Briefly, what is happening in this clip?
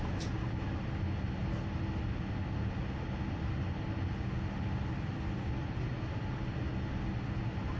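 Airliner cabin noise while taxiing slowly on the ground: a steady drone and rumble from the jet engines at idle and the aircraft rolling over the taxiway.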